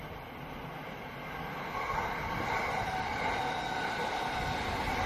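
JR East electric commuter trains passing on the multi-track line, a rumble of wheels on rail with steady high-pitched tones over it. It grows louder about one and a half seconds in as a second train comes alongside.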